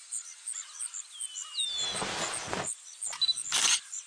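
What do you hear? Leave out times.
Woodland bird ambience.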